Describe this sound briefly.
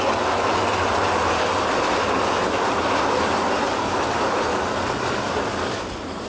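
Railway station platform ambience: the steady running noise of a train nearby, with voices in the background and a few brief clatters.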